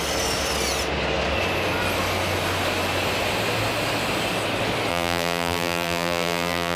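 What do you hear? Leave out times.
Steady, even mechanical whirring from a radio-controlled hydraulic mini excavator working its arm and bucket in sand, over the constant din of an exhibition hall.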